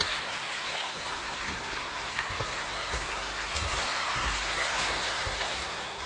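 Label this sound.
stream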